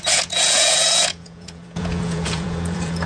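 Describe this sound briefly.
Cordless impact wrench spinning out a small 10 mm bolt from the brake line bracket. Two quick trigger blips.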